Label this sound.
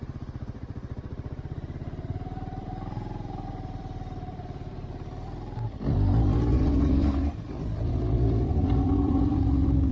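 motorcycle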